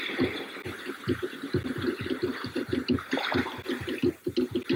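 Rapid, uneven Tahitian drumbeats, several a second, over a steady hiss.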